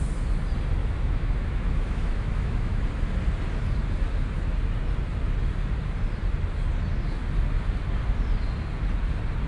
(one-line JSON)
{"title": "康樂里, Zhongshan District - Sitting in the park", "date": "2014-02-06 14:02:00", "description": "Sitting in the park, Environmental sounds, Construction noise, Traffic Sound, Binaural recordings, Zoom H4n+ Soundman OKM II", "latitude": "25.05", "longitude": "121.52", "timezone": "Asia/Taipei"}